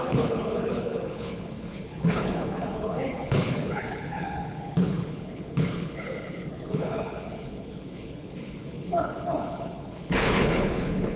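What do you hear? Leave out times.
Basketball game in a large covered court: players' voices calling out, with sharp thuds of the ball on the concrete floor and backboard scattered throughout.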